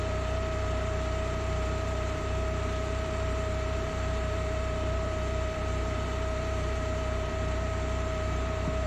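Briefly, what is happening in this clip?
Timberwolf Alpha 6 hydraulic log splitter's engine running steadily at an even speed, with a constant high whine over the engine note.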